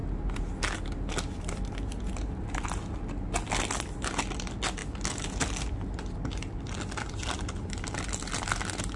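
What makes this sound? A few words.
plastic bag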